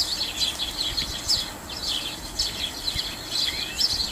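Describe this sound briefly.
Small birds chirping steadily in the background, with faint rustling and creasing of paper as an origami airplane is folded by hand.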